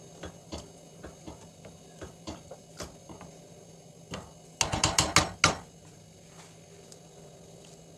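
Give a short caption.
Wooden spoon stirring lentils and rice in water in a stainless steel pot, with scattered light knocks against the pot.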